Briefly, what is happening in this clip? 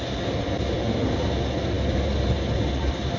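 Steady low rumbling background noise, even in level throughout.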